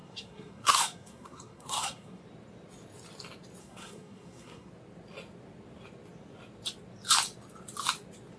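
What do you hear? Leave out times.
Crisp potato chips, ridged and thin-cut, being bitten and chewed: sharp crunches at irregular intervals, often two close together, with quieter chewing crackles between.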